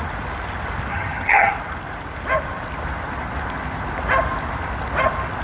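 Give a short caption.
A dog barking.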